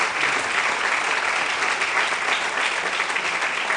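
Audience applauding, many people clapping at once, loud and steady.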